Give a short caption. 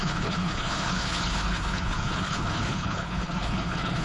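A boat's engine running steadily with a low, even drone.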